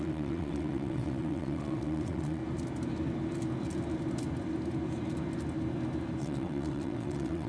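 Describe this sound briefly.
Steady cabin noise of a Boeing 737-800 in flight, heard at a window seat over the wing: the low, even drone of its CFM56 engines and the rush of air past the fuselage.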